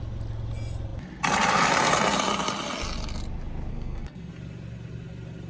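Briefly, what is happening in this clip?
A car tyre rolling over and crushing small packaged items such as drink cartons, giving a string of sharp cracks and pops.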